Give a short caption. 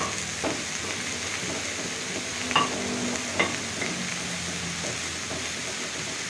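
Vegetables sizzling as they stir-fry in a metal wok over a gas flame.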